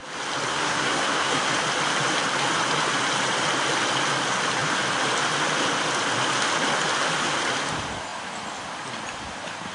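Mountain stream rushing and splashing over rocks, a loud steady rush of water. About seven and a half seconds in it drops to a fainter steady hiss, with a single knock near the end.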